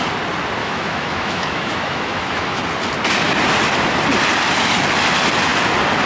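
Armloads of cut leafy fodder branches rustle and crash as a back-load of leaves is thrown down onto a pile, loudest about halfway through. Under it runs a steady hiss.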